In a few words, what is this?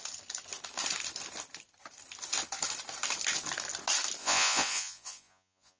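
plastic packaging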